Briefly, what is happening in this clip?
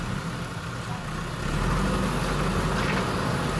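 JCB backhoe loader's diesel engine running steadily under load while it digs in mud.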